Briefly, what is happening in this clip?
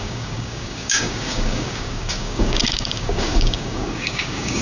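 Hands handling the pieces of a boxed HO-scale model train set: scattered clicks, light clatter and rustling.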